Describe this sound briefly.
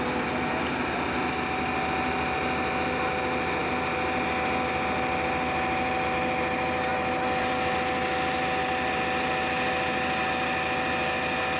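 Fire truck diesel engine running at raised revs, with a steady high whine over it.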